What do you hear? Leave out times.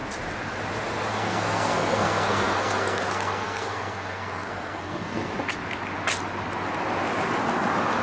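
Road traffic: cars driving past one after another, each swelling and fading as it passes, over a steady low hum.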